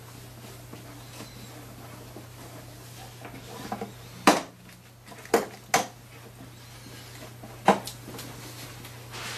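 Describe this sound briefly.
Handling sounds at a workbench while a polishing cloth is wiped over a hollowbody guitar's lacquered top.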